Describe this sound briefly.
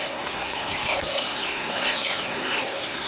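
Superb starlings calling: a scatter of short chirps and sliding whistles. Underneath runs a faint, evenly repeated low note.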